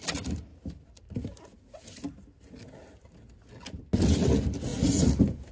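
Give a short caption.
Cardboard shipping boxes being handled.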